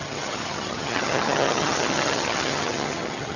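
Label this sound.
ocean waves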